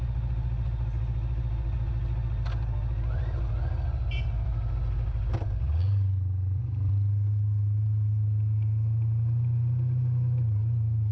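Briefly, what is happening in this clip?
Motorcycle engine running under the rider, a steady low rumble.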